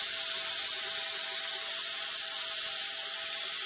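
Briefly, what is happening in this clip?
Paint spray gun hissing steadily as it sprays a fine mist.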